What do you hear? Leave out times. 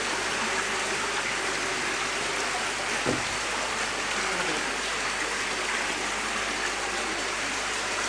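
Water pouring steadily from inlet pipes and splashing into concrete koi holding tanks.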